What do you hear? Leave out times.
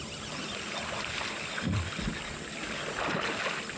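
Water lapping against a fishing boat's hull in a light wind, with a few soft ticks and small splashes scattered through it.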